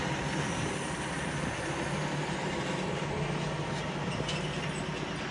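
Low, steady rumble of a heavy diesel engine running, with a constant low hum underneath.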